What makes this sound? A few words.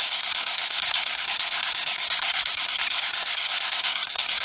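radio static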